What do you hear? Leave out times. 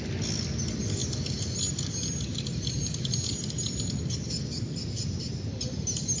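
Insects and birds chirping in a flooded rice field, many short high calls with a few held notes, over a steady low rumble.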